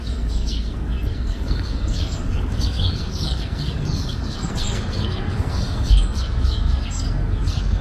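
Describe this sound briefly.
Small birds chirping and twittering busily, over a steady low rumble.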